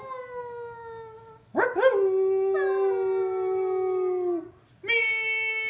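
Beagle howling in long, drawn-out notes: a howl trailing off at the start, a steady howl of about three seconds with a second falling howl overlapping it partway through, then another long howl starting near the end.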